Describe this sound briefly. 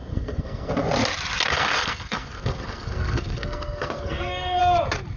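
Skateboard clattering on concrete.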